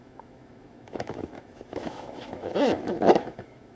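Hands rubbing and sliding on a cardboard box as it is turned over in the hands: a run of rustles and scrapes starting about a second in, loudest a little after three seconds.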